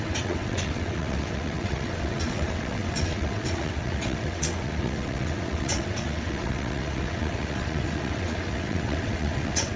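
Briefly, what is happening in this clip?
Steady mechanical drone, with scattered light clicks of chopsticks tapping a metal frying pan as beef is stirred in it.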